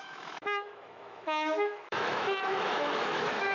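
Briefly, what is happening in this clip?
British Rail Class 37 diesel locomotives sounding their two-tone air horns: a long series of separate blasts, high and low notes in turn, across several passing trains.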